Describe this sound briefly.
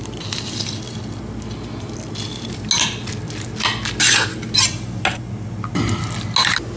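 Kitchen food-prep sounds with no speech: a metal steamer basket clanking as it is handled on a rice cooker, and a knife chopping red onion on a wooden cutting board. The sharp knocks come in irregular runs.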